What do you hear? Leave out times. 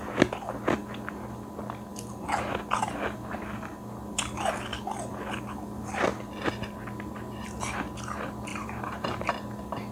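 A lump of white, frosty ice being bitten and chewed close to the microphone: irregular crunches throughout.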